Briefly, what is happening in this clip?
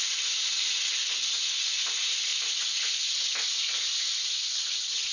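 Chicken drumsticks searing in hot oil in a pan: a loud, steady sizzle with occasional small ticks.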